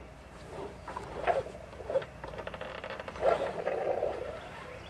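Light rustling and scraping as a lawnmower's handle is handled and tied off with a cord, with a longer scratchy scrape about three and a half seconds in and a sharp click near the end.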